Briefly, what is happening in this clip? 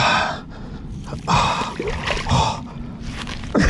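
A man breathing hard in three heavy gasping breaths after fighting a big snook.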